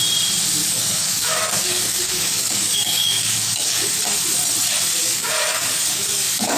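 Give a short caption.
Chana dal deep-frying in hot oil in a kadai, a steady sizzle, while a perforated metal skimmer scrapes and clinks against the pan as the browned dal is scooped out.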